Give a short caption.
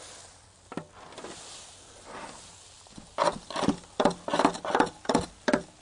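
Hand trowel digging and scraping through leaf litter and root-matted dirt around a rusted sheet-metal car panel, with scattered knocks and clunks as the panel is shifted.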